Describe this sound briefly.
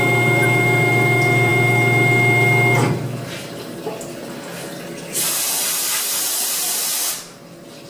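Tormach PCNC personal CNC mill whining.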